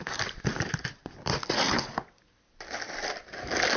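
Cardboard box and plastic packing wrap rustling and crinkling as a parcel is opened by hand, with a few sharp clicks and scrapes; it stops for about half a second just after the two-second mark, then a denser crinkling of plastic follows.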